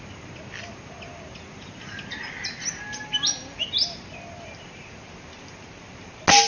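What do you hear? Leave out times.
A single shot from a PCP air rifle: one sharp crack.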